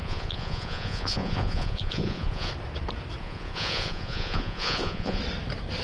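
A climber's hands gripping and shifting on the metal fins and glass of a skyscraper facade: scattered light knocks and scrapes, about nine in all, over a steady low wind rumble on the microphone.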